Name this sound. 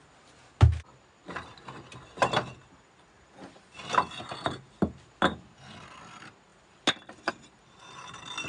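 clinking objects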